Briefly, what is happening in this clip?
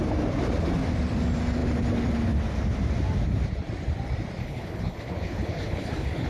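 Tow truck engines running during a recovery on wet sand.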